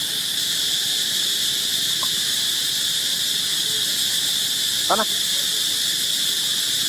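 Steady high-pitched drone of an insect chorus, with two short chirping calls, one right at the start and one about four and a half seconds in.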